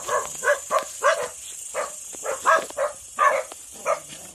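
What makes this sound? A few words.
dog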